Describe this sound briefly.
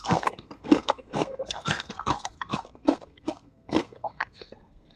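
Ice coated in matcha powder bitten and chewed close to a clip-on microphone: dense, rapid crunching and crackling.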